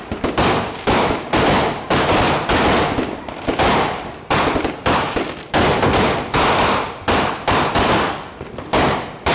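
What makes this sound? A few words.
fireworks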